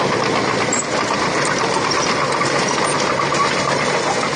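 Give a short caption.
Small Komatsu bulldozer's diesel engine running steadily under work, with a fast mechanical rattle.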